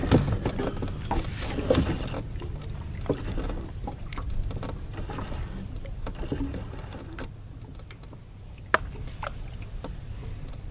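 Steady low rumble of wind on the microphone, with scattered handling noises and a few sharp clicks as fishing tackle and a spinning rod and reel are handled in the boat.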